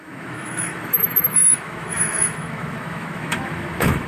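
A pickup truck's engine running as it pulls in and stops, with brief high brake squeals. Near the end a click, then a sharp knock as its door swings open against the neighbouring car.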